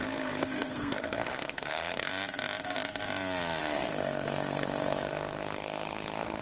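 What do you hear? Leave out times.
Several small two-stroke Puch Maxi moped engines racing, revving hard.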